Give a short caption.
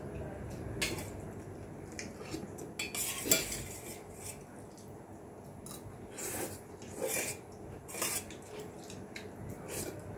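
Metal spoon and fork clinking and scraping against plates and bowls while eating.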